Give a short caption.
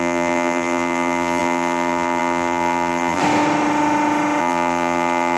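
Tilting gravity die casting machine running a dry cycle: a steady hum from its hydraulic drive as the die tilts back upright.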